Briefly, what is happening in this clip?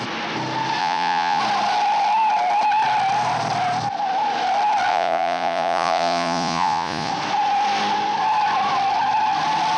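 Tyres of a red Opel Commodore GS/E squealing almost without a break as it is driven hard through bends.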